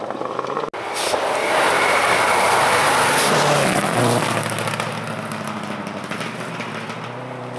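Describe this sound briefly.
Rally cars passing at full speed on a gravel stage, one after another, three loud passes in all. Between the peaks the engines rev up and down through quick gear changes.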